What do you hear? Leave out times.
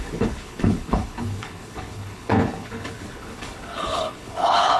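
Footsteps and knocks as a cupboard door is pulled open and handled.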